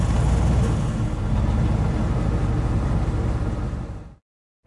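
Car engine and tyre noise as a car drives along a street, a steady low rumble that cuts off abruptly about four seconds in.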